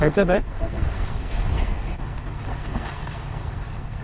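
Wind buffeting the microphone over sea water lapping at a concrete jetty. A steady low boat-engine drone joins a little after halfway.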